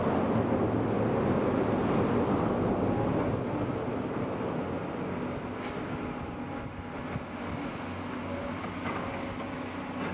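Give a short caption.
Tracked hydraulic excavators' diesel engines running steadily, with irregular metallic clanks and knocks from the buckets and tracks as they dig clay.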